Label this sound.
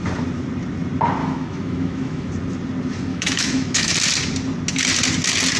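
aluminium foil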